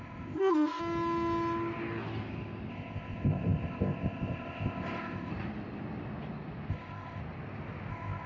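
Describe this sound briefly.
Heavy tanker truck passing on a road: steady engine and tyre noise.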